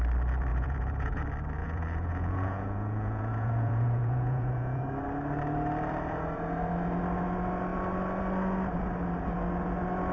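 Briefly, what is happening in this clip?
Sportbike engine heard from the bike itself while riding, over wind noise.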